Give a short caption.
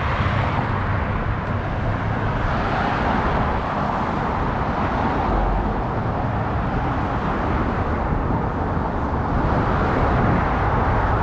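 Road traffic on a wide multi-lane street.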